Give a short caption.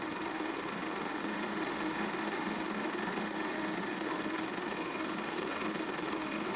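Vertical milling machine running with its large face cutter taking a light cut across the ends of rectangular steel tubing.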